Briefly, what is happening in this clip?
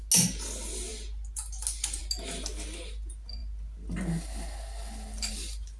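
Metal parts clinking and scraping as a Norton Commando's aluminium cylinder head is worked down over the barrels and pushrods by hand.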